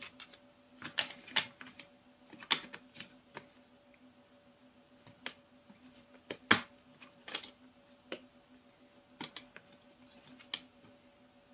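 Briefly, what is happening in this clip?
Acrylic panels of a mini ant farm kit clicking and tapping against each other as they are fitted and pressed into their slots by hand: scattered sharp clicks, irregularly spaced.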